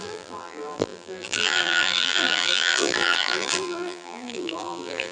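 Metal slotted spoon stirring dal frying in oil in a stainless steel pan, clinking sharply against the pan at the start, about half a second in, and around one, two and a half and three and a half seconds in, with a hiss of frying in between.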